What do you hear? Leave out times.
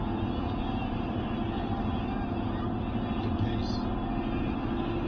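Steady road and engine noise heard from inside a car cruising on a freeway at about 70–75 mph, a constant drone with no sharp changes.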